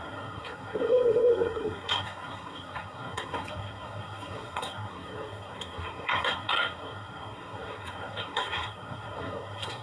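Metal spoon clinking and scraping against ceramic plates while eating rice and egg, with scattered light clicks and two louder clinks a little past five and a half seconds in.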